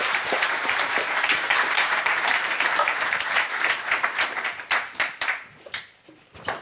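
Audience applauding. The clapping thins to a few scattered claps and dies out about five and a half seconds in.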